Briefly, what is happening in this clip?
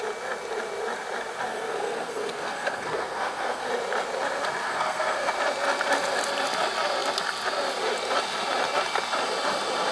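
RC4WD Trail Finder 2 scale RC crawler driving over rocks and dirt: the whine of its small electric motor and geartrain with the tyres crunching over stones.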